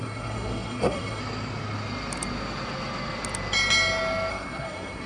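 Double-decker bus driving past in street traffic, its engine a steady low hum under the road noise. Just under four seconds in, a ringing tone starts sharply and fades over a second or so.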